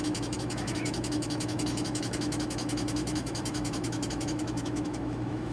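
A paper stump (blending stump) scrubbed rapidly back and forth on charcoal-covered drawing paper, laying in a dark cast shadow. The fast, even scratchy strokes stop about five seconds in.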